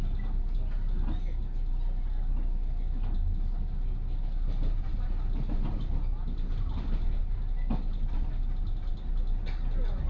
Shulin Dist., New Taipei City, Taiwan - In railcar
from Fuzhou Station to Shulin Station, In railcar
Binaural recordings
Sony PCM D50 + Soundman OKM II